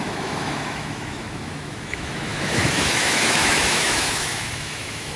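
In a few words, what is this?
ocean waves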